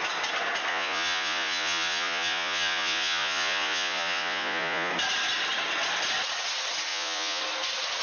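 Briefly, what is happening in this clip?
Steel balls rolling and clattering along metal chutes and a conveyor: a dense, steady metallic rattle with factory machinery running.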